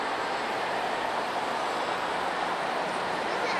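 Audience applause: dense, steady clapping from a large crowd.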